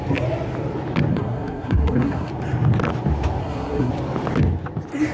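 Hands, knees and the handheld phone bumping and scraping on the wooden plank floor and walls of a crawl-through maze: a run of knocks and dull thumps, the loudest about four and a half seconds in.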